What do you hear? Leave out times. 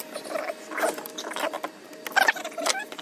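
Squeaky chirps and small clicks of plastic 3D-printer filament being forced by hand through a Prusa MK3S extruder.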